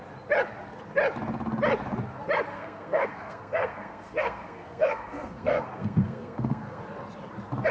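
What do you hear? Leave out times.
Dog guard-barking at a motionless helper in the bark-and-hold phase of protection work.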